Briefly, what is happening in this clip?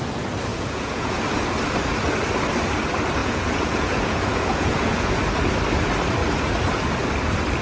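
Waterfall: a steady rush of falling water.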